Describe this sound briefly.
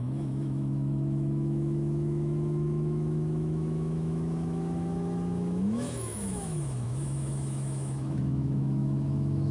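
Supercharged Mazda MX-6 engine accelerating through the gears, heard from inside the cabin. Its pitch climbs steadily and drops at each of several upshifts. Each shift brings a short sharp hiss as the Greddy Type S blow-off valve vents.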